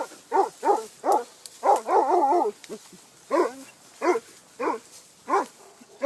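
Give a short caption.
Hunting hounds giving tongue in the scrub.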